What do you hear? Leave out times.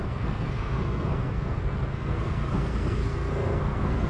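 Steady low rumble of street traffic and road noise.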